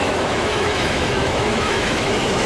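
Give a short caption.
Double-stack intermodal well cars rolling past at speed: a loud, steady rumble and clatter of steel wheels on the rails, with a thin squeal from the wheels running under it.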